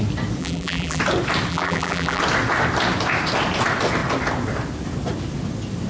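Small audience applauding, a scatter of handclaps that dies away after about four seconds.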